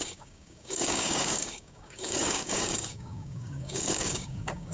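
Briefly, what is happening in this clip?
Sewing machine stitching along a fabric edge.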